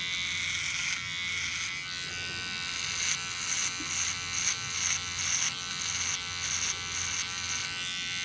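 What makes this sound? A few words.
hair clippers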